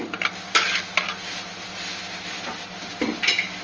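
Metal serving spoon scraping and knocking against a pan and a ceramic serving dish as thick, creamy curry is spooned out. A few short, sharp scrapes come near the start and about a second in, and more just past three seconds, over a steady background hum.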